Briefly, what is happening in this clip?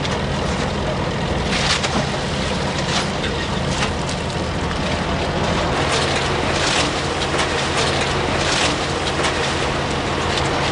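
A motor running steadily.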